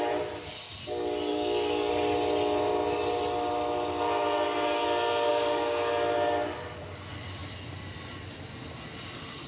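Amtrak passenger train passing with the rumble of its wheels on the rails, while the locomotive's multi-note horn sounds a short blast, then one long blast of about five and a half seconds, and starts another near the end.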